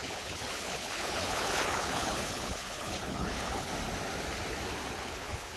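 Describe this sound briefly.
Gentle sea waves breaking and washing up on a beach, rising and falling in surges.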